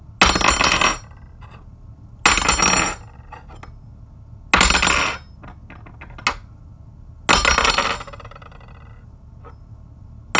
Sound effects > Objects / House appliances
FOODTware-Blue Snowball Microphone Spoon, Drop to Floor Nicholas Judy TDC
A spoon being dropped to the floor.